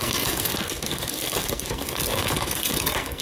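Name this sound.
plastic bag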